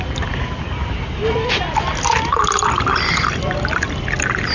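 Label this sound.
pouring liquid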